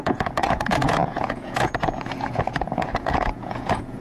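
Metal hand tools clattering as they are rummaged through in a tool drawer: a rapid jumble of clinks and knocks that stops about three and a half seconds in.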